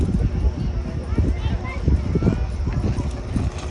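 Horse galloping on arena dirt at the start of a barrel-racing run, with a quick, irregular drumming of hoofbeats. Voices talk faintly in the background.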